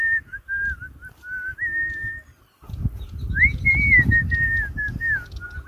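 A person whistling a tune: one clear wavering tone in two phrases of held notes that step and glide in pitch, with a short pause between them about two and a half seconds in. A low rumbling noise joins underneath from then on.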